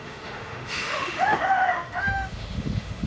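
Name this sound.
rooster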